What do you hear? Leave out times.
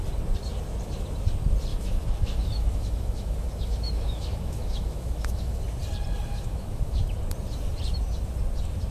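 Low outdoor rumble, such as wind on the microphone, with scattered small handling clicks and a few faint bird chirps.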